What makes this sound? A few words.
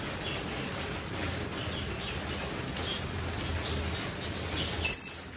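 ferro rod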